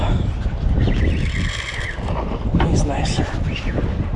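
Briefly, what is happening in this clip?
Wind buffeting the microphone over a steady low rumble of boat and sea noise, with indistinct voices of people nearby.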